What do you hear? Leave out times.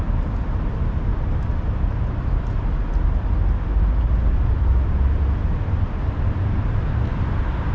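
Steady street traffic rumble.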